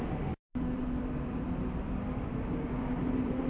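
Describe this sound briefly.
Munich U-Bahn electric train running along the platform: steady rumbling rail noise with a steady low hum from the train.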